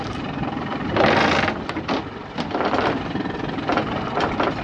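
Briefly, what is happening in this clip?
Boat engine running steadily, with irregular knocks and clatters over it and several louder bursts of noise.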